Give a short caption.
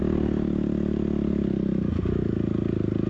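Enduro motorbike engine running steadily loud, its note rising and falling with the throttle as the bike is ridden off-road, with a few knocks from the terrain.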